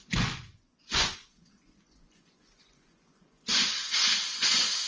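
Compressed-air blow gun blasting into a 2019 Husqvarna TE150 front brake caliper to force out a piston that is seized by wear and corrosion. Three short blasts come in the first second or so, then a longer hiss of air starts about three and a half seconds in and lasts about a second and a half.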